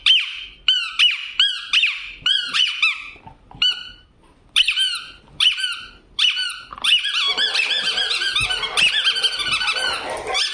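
Green spiky rubber squeaky bone toy squeezed over and over: short high squeaks about two a second, a brief pause about four seconds in, then from about seven seconds a fast, dense run of overlapping squeaks.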